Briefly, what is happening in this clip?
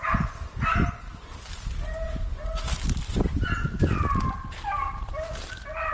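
Beagles baying on a rabbit chase.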